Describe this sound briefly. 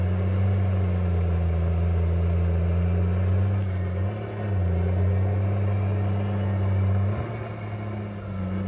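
Crawler bulldozer's diesel engine running steadily while it pushes earth, roots and stumps with its blade. Its pitch dips and recovers several times as the load comes and goes.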